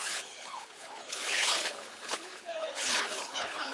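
Fresh banana leaves being torn and stripped from their stalks, a couple of rustling rips, with women's voices chatting over them.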